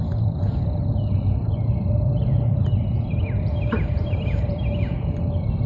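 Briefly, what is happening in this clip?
A chorus of small animals: many short, high calls repeating in quick runs, over a steady low rumble.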